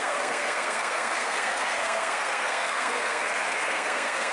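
Basketball arena crowd clapping and cheering: a loud, steady din of many hands and voices.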